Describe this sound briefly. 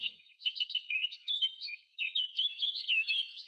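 Small birds chirping.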